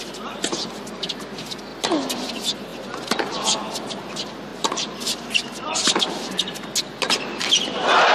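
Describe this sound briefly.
Tennis rally on an indoor hard court.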